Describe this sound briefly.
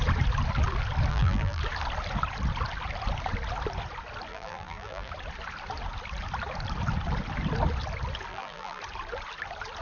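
Rushing water of the Dunajec river, a steady hiss, with low rumbles that come and go.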